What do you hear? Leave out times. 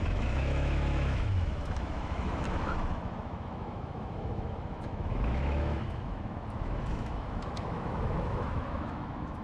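Honda Zoomer 50 scooter's engine running while riding.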